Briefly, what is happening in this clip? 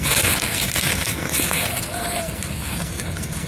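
Soft crinkling and rustling of a large leaf under a hand as it rubs chilli and spice powder onto halved boiled eggs.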